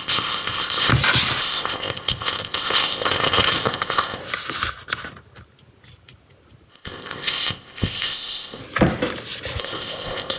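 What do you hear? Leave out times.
A square sheet of origami paper being folded and creased by hand.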